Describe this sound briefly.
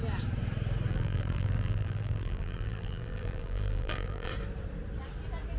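A rooster crowing over a steady low rumble of outdoor street noise.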